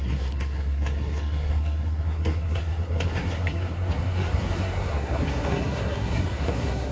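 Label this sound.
train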